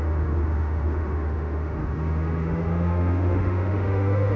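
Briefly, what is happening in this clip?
Renault Sport Spider's 2.0-litre four-cylinder engine accelerating hard.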